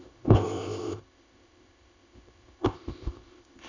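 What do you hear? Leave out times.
Hand embroidery on a cap's twill fabric.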